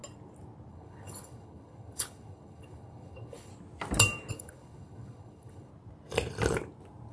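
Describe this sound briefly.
Close-up mukbang eating sounds: a person chewing salmon and rice in sour broth, with soft wet mouth clicks and smacks scattered throughout.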